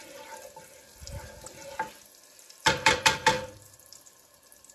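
Butter melting into hot oil, sizzling softly in a stone-coated non-stick pan as a wooden spoon stirs it. About three seconds in comes a quick run of sharp knocks, the wooden spoon tapping against the pan.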